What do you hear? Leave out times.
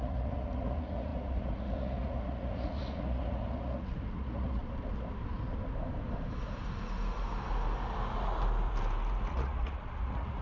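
Bicycle riding on a gravel path: steady tyre noise with low wind rumble on the microphone and scattered small clicks.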